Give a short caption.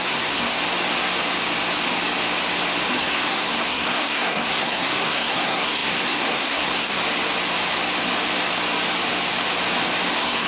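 Syringe assembly machinery running: vibratory bowl feeders sorting plastic syringe parts, a steady mechanical hum over an even hiss.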